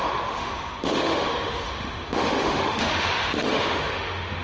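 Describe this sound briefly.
Tennis ball being hit with a racket and bouncing during groundstroke practice.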